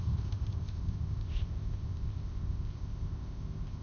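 Steady low rumble of a car driving slowly, heard from inside the cabin: road and engine noise.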